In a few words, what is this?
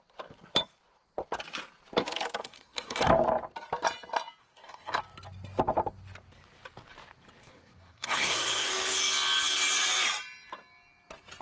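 circular saw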